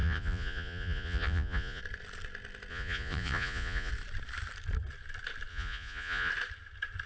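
A chainsaw idling steadily, under heavy rumbling movement noise on the microphone, with crunching in snow and a few sharp knocks.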